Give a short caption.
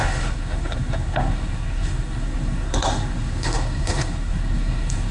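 Small, sharp, irregular clicks and taps of a precision screwdriver and small metal parts being handled inside an opened iPhone 7, a few louder ones standing out among lighter ticks. A steady low electrical hum runs underneath.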